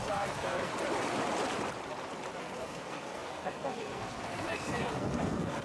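Wind buffeting the microphone over splashing, choppy lake water, a steady rushing noise.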